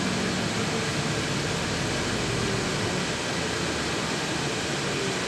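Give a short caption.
Inside a LiAZ 6213.21 articulated city bus on the move: a steady engine drone and road noise.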